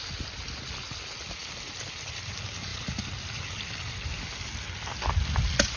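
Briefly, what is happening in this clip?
Fish fillets and onions frying in butter in a pan over a wood fire, a steady soft sizzle, with a few sharp clicks and low bumps.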